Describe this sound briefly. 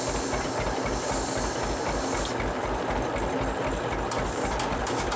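The two-cylinder engine of a 1936 John Deere D tractor running with a steady low, even beat.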